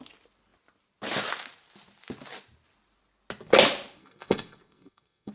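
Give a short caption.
A high heel stepping on and crushing small fruit and squeezing a tube on a hard floor: a string of separate squelches and cracks with short silences between them.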